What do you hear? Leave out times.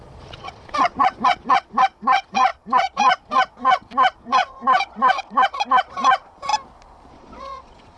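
Canada goose calls blown hard to geese flying over the decoys.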